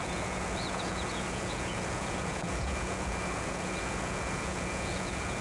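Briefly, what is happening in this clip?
Outdoor field ambience heard through steady camcorder tape hiss and a low hum.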